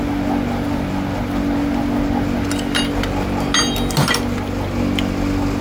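A few sharp metallic clinks, in a cluster about three to four seconds in and once more near the end, from handling wires and metal parts at the alternator, over a steady hum.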